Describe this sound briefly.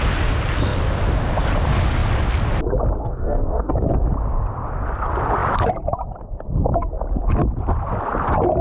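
Wind buffeting the microphone over surf washing across the rocks, a steady loud rush.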